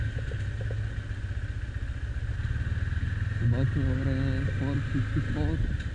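Motorcycle engine running steadily while riding, heard from on the bike as a continuous low rumble mixed with wind on the microphone. A man's voice comes in briefly near the end.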